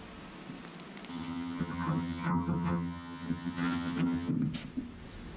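Light knocks and taps of fingers pressing and handling small adhesive patches on a car's sheet-metal roof channel, in two short clusters.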